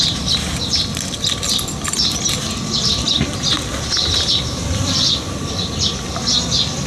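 Small birds chirping in short, repeated bursts with insects buzzing behind, and a few faint clicks.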